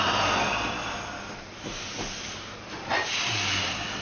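A man's long breathy sigh that fades over a second or so, then quiet rustling movement with a single light tap about three seconds in.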